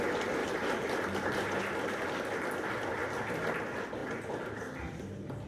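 Audience applauding, a dense spread of handclaps that tapers off toward the end.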